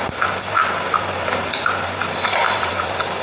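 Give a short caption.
Wet clay paste being squished and mixed by hand on a steel plate and chewed, giving many small sticky clicks and crackles over a steady hiss.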